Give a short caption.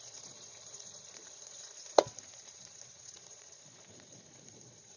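Chopped chili, garlic and shallot paste frying in oil in a metal wok, a steady sizzle throughout. A few sharp clicks and knocks of a metal spatula against the wok.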